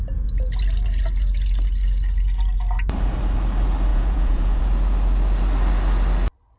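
Water poured from a bowl into the pot of a backpacking canister stove, gurgling unevenly. About three seconds in, the gas burner is heard running under the pot, a steady hiss with a low rumble, heating the water, until it stops abruptly.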